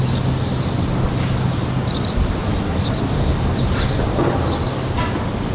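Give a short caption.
Small birds chirping in short, high, repeated calls, scattered throughout.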